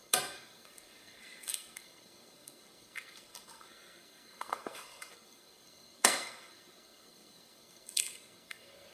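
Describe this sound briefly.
Raw eggs cracked one after another over a cast-iron skillet.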